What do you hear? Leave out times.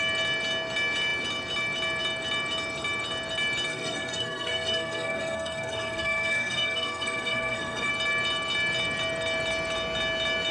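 Railway warning signal near an approaching freight train.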